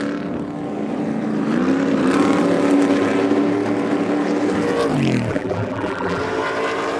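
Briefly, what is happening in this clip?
Several Stadium Super Trucks' V8 race engines running at speed, their pitch repeatedly climbing and dropping as they rev through the gears and ease off for corners.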